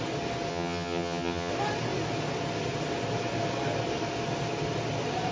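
Electric blower of an inflated water slide running steadily: an even rushing noise with one constant mid-pitched tone through it.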